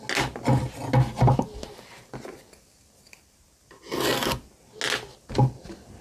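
Pencil scratching briefly along the edge of a metal square on a wooden board, then a knock and rubbing as the square is flipped over and laid back down. After a quiet spell come a short scrape and a couple of sharp taps on the wood near the end.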